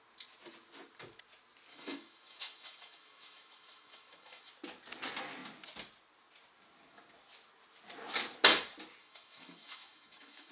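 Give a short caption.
A child's toothbrushing at a bathroom sink: short splashes of tap water and knocks and clicks of a toothbrush and toothpaste tube against the basin and counter, coming in separate bursts.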